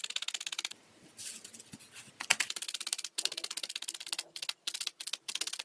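Barbed felting needle stabbing rapidly and evenly through wool into a foam pad: a dense run of light, quick pokes, with a short pause about half a second in.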